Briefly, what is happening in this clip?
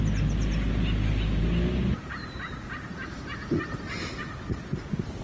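A small boat's outboard motor running at a steady pitch.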